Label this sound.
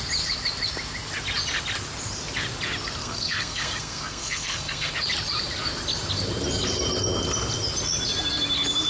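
birds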